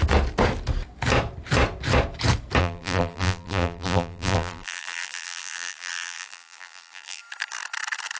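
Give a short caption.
Kitchen knife shredding a head of cabbage on a cutting board.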